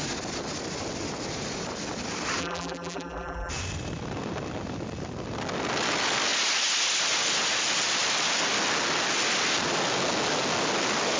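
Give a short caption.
Wind rushing over the camera microphone.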